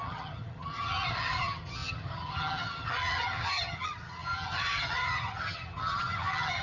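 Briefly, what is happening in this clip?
A flock of white domestic geese honking, many overlapping short calls one on top of another without a break.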